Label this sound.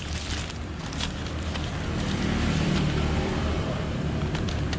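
engine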